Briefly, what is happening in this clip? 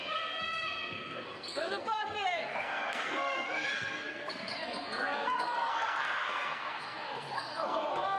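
Basketball game in a gym: ball bouncing on the hardwood court under steady shouting from players and spectators.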